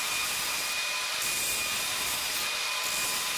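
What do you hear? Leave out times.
Bench belt sander running with a steady high whine, its belt grinding the edges of a formed 3 mm steel saddle clamp and throwing sparks.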